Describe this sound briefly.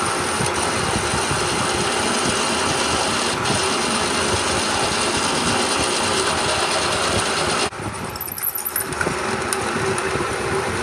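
Metal lathe running.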